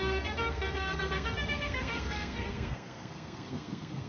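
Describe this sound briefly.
A siren sweeping down in pitch dies away.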